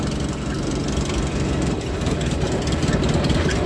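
Small aircraft's piston engine and propeller running steadily at low idle rpm.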